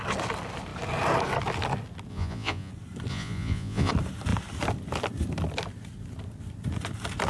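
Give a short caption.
Hands crumbling dry, soil-caked broken brick pieces, with gritty crunching and dry dirt trickling down.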